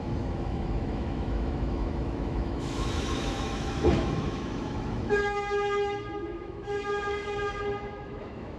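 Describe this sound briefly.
New York City subway train rumbling through the station, with two bursts of hissing.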